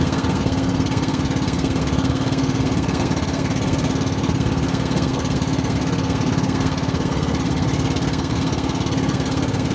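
Small boat engine running steadily with a constant, even drone, heard close from on board the boat.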